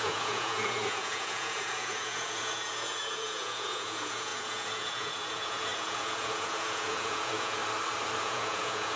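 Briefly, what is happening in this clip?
Portable band saw running steadily as its blade cuts through a 2-1/8-inch mild steel exhaust pipe.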